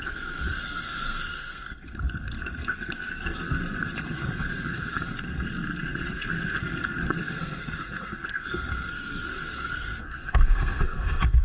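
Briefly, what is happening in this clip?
Scuba diver's regulator breathing heard through a GoPro underwater housing: several bursts of hissing exhaust bubbles at uneven intervals over a steady muffled hum.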